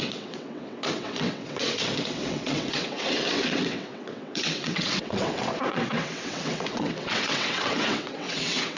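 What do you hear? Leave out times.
Utility knife slitting packing tape on a cardboard box, a run of scratchy rasps and sharp clicks as the blade and tape drag, with the cardboard flaps scraping and rustling as they are pulled open.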